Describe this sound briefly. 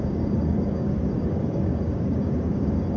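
Steady cabin noise inside an Embraer ERJ-145 regional jet with its rear-mounted Rolls-Royce AE 3007 turbofans running: an even, dense drone with a low hum and a faint high whine.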